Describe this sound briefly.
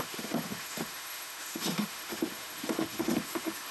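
Irregular clinks of metal tools and knocks of hard plastic as a washing machine's base panel and parts are handled and refitted.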